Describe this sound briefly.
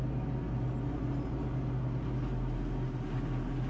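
Prime Tech PT175 tracked forestry mulcher running steadily at working revs, its FAE drum head grinding brush. The heavy diesel drone holds even with no letting up.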